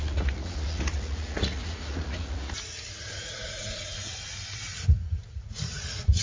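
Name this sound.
water pouring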